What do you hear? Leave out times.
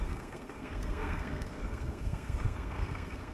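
Mountain bike rolling down a dirt singletrack. Wind buffets the microphone with a low rumble, and the tyres run over dirt and leaf litter, with scattered sharp clicks and rattles from the bike.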